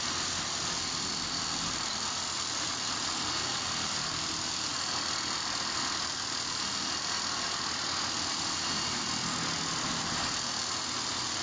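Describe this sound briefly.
A 1981 Plasser & Theurer PLM 07-275 switch tamping machine running over a turnout: a steady, loud engine noise.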